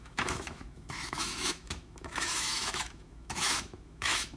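The very sharp plain edge of a Gerber StrongArm fixed-blade knife shaving slivers off the edge of a sheet of paper: about six short, dry scraping strokes with brief pauses between them, showing the blade is sharp out of the box.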